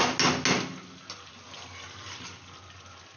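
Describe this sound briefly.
Metal spatula knocking hard against a kadhai.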